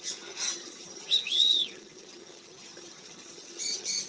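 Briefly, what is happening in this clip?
Golden conure calling.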